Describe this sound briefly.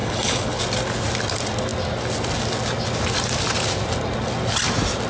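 Plastic courier pouch and bubble wrap being cut open with scissors and handled: irregular crinkling and rustling with many scattered sharp crackles.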